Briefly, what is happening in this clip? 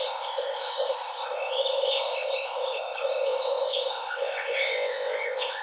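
Several songbirds singing and chirping at once, with overlapping trills and high chirps.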